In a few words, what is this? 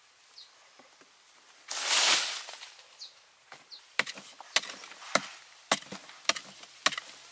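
digging tool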